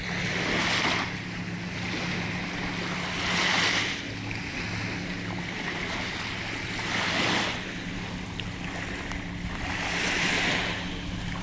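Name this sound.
sea waves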